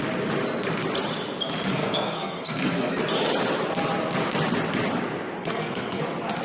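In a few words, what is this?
basketball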